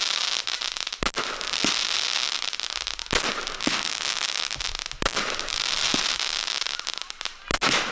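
A professional aerial fireworks display: shells burst in a string of sharp bangs, roughly one every second, over a continuous crackling hiss from the burning stars.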